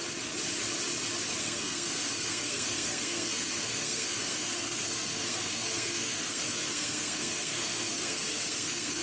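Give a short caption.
Shower running: a steady spray of water with no break.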